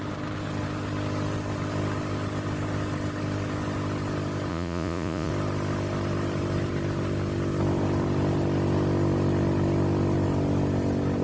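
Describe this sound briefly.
Motorcycle engine running steadily under way, heard from the bike itself.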